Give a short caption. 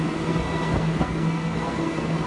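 Four Mercury 300 hp four-stroke outboard motors running together at high speed: a steady drone of unchanging pitch over the rush of water past the hull.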